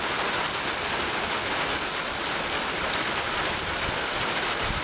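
Steady rain falling on a wet, puddled paved street.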